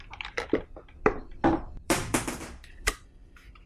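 Pen box and its cardboard packaging being handled: a string of light taps and clicks with rustling swishes, and a sharp click about three seconds in.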